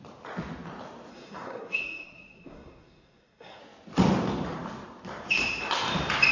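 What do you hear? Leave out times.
A table tennis rally: the celluloid ball clicking off the rubber paddles and bouncing on the table in quick succession.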